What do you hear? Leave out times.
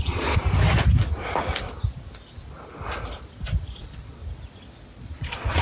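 Field crickets chirring in a steady high chorus.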